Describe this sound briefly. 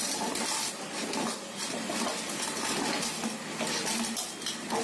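Okra pods being rubbed dry in a cloth over a stainless steel plate: cloth rustling with many irregular light knocks and clinks of the pods and hands against the metal plate.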